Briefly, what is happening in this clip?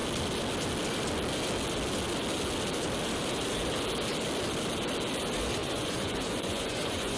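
Loud, steady wind rush over the microphone of a Yamaha Tracer motorcycle cruising in sixth gear at about 120 km/h, with the bike's running and road noise mixed in.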